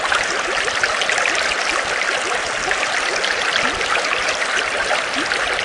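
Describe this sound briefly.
Aquarium bubble sounds: a steady, dense bubbling of many small bubbles.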